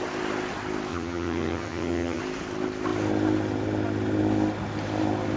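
A sailboat's engine running steadily under way, its hum growing louder about three seconds in, over a steady rush of water.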